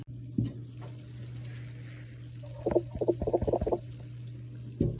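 Glazed clay tagine lid knocking and scraping against its earthenware base: a sharp knock at the start, a rattling clatter about three seconds in as the lid is lifted, and another knock near the end, over a steady low hum.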